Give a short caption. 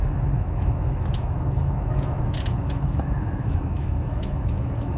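Scattered light clicks and rattles from an RC crawler chassis being flexed by hand, its suspension links, rod ends and axles shifting as they articulate. A steady low hum runs underneath.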